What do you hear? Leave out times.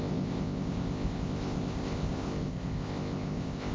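Steady wind rush buffeting the microphone of a camera on a hang glider in flight.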